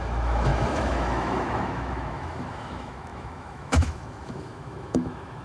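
Aerosol can of WD-40 Specialist silicone lubricant spraying into the sunroof rails, a hiss for about two and a half seconds that fades off. A sharp knock follows about four seconds in, then a lighter click.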